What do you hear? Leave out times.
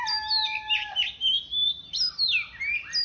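Oriental magpie-robin singing.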